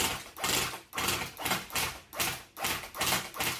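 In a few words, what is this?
airsoft gun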